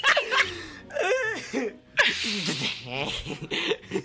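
People laughing hard, in breathy gasps and short high-pitched giggles, with a sudden sharp burst of breath about two seconds in.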